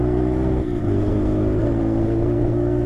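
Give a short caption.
Small RFZ dirt bike's four-stroke engine running hard at steady, nearly constant revs while riding along at speed. The owner reckons the engine is badly tuned, yet it still pulls to its top speed.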